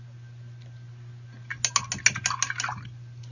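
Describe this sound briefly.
A steady low hum.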